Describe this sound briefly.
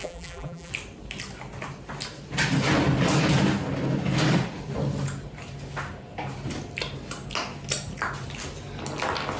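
A person eating, mouth noises of chewing close to the microphone.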